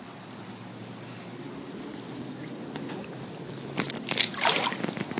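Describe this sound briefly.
Creek-side ambience: insects chirping steadily and high-pitched, over the faint slosh of shallow water.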